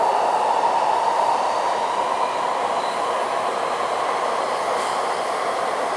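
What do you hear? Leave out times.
Taipei Metro C381 train car running between stations, heard from inside the passenger cabin: a steady rumble of wheels on rail and running gear, with a faint high whine above it.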